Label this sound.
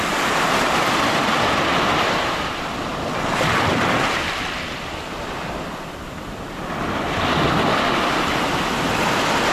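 ocean waves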